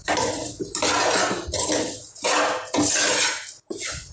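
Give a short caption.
A metal spoon scraping and stirring ground dal flour as it roasts in oil in a stainless steel pan.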